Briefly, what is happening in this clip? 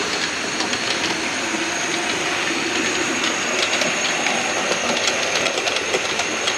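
Model railway train running along the track: a steady rumble of the model locomotive and coaches with many fine clicks of wheels over the rail joints.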